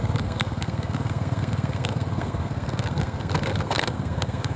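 Motorcycle engine running steadily at low speed, with scattered knocks and rattles as the bike rides over a rutted dirt track.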